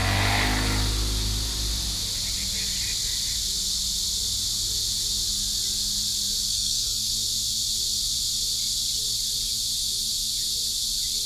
Zhonglu, Bade Dist., Taoyuan City - Birds and Cicadas
Birds and Cicadas, traffic sound